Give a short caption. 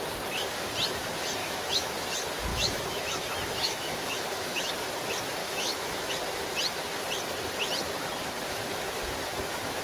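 Bulbul nestlings begging as an adult feeds them at the nest.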